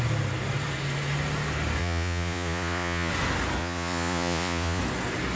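Steady low engine hum with an even haze of background noise, like a motor vehicle running nearby.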